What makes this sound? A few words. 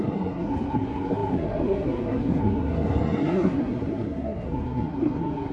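level crossing alarm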